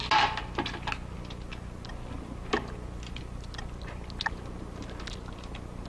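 Eating by hand: scattered small wet clicks, crunches and lip smacks as two people bite and chew chicken, with one louder bite about half a second in, over a faint steady low hum.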